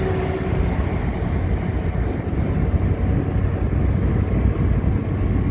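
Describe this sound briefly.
Steady road and wind noise inside a Maruti Suzuki Eeco van cruising at highway speed.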